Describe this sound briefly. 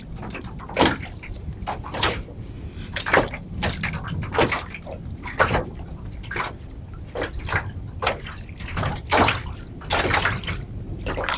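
Choppy water slapping and sloshing against the hull of a small boat in quick, irregular splashes.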